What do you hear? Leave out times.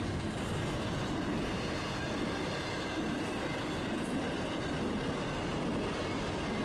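Intermodal freight train's double-stack container cars and trailer flats rolling past, with steady wheel-on-rail noise and a faint high squealing tone from the wheels.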